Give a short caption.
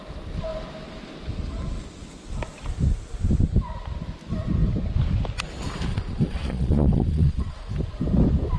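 Wind gusting on the microphone, a rumbling buffeting that rises and falls throughout. Faint, short broken calls sound in the distance, and there are a few sharp clicks.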